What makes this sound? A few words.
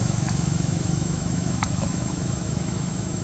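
vehicle engine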